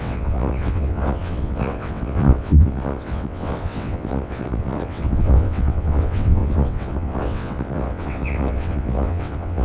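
Footsteps on packed snow, an irregular run of soft steps over a low rumble on the microphone, with one sharp loud thump about three seconds in.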